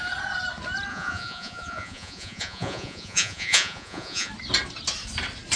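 A rooster crowing once, a stepped call about two seconds long, followed by scattered sharp knocks and clatter.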